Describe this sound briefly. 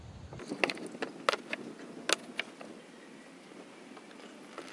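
Wooden pallet boards being set down and slid into place on a tabletop: scattered light wooden knocks and clatter.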